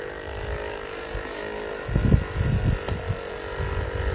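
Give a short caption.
Battery-powered electric motors of a radio-controlled Lego rotary snow blower and its locomotive, whining steadily with a slightly wavering pitch as the train pushes through deep snow.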